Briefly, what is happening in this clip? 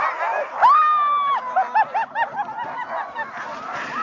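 A team of sled dogs barking, yelping and howling all at once in a dense, loud chorus: the excited clamour of huskies eager to run.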